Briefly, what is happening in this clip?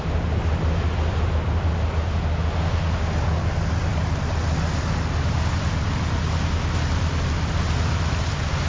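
Trawler's diesel engine running steadily underway, a constant low drone, with wind on the microphone and water noise over it.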